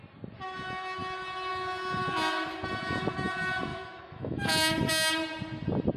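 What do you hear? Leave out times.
Horn of an approaching Indian Railways electric locomotive.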